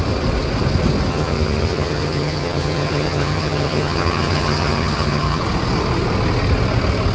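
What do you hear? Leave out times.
Diesel bus engines idling, a steady low rumble with a faint high whine over it.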